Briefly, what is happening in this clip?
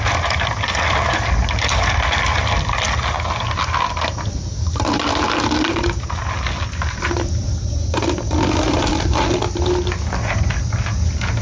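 Thin plastic water bottle crackling and snapping in many sharp cracks as it is cut open with a knife.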